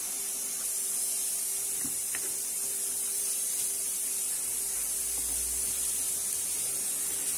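Steady background hiss with a faint even hum, and a few faint soft taps as raw onion slices are laid into an oiled glass baking dish.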